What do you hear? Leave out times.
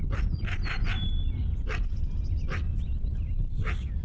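Coyote barking and yipping in short separate calls.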